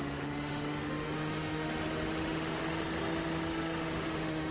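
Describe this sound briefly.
Techone Air Titan RC plane's electric motor and propeller, heard from the onboard camera.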